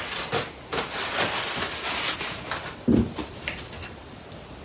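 Paper towel rustling as a fork is wiped clean, a dull thump about three seconds in, then a few light clicks of the fork working in a salad bowl.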